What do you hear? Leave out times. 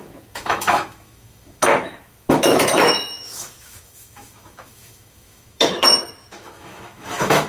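Chrome vanadium sockets and a ratchet being taken out of a metal case and set down one after another on a wooden workbench: a string of clacks and metal clinks, a few of them ringing briefly.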